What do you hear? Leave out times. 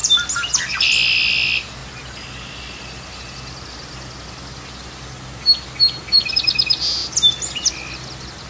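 Tree swallow twittering.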